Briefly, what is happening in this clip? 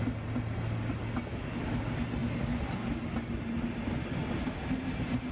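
Loco-hauled passenger train rolling past: coaches drawn by a Siemens ER 20 (class 223) diesel locomotive, wheels clattering over the rails.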